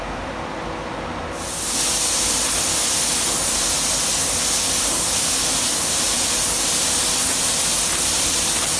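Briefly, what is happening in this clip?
Air spray gun spraying paint.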